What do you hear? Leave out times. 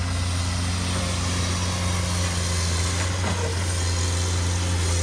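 Komatsu PC220 hydraulic excavator's diesel engine running with a steady low hum, its pitch shifting slightly now and then as it works.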